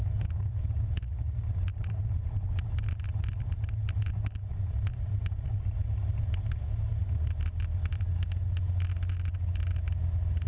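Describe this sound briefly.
Polaris 570 EPS ATV's single-cylinder engine running steadily at trail speed, with a heavy low rumble and a constant scatter of small clicks and knocks from the tyres on the gravel trail.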